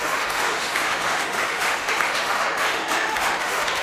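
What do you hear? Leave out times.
Concert audience applauding steadily, easing off gradually.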